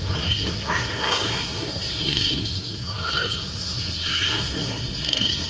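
Frogs calling outdoors: a short rattling call repeats about once a second over a steady high hum, with other gliding chirps scattered through.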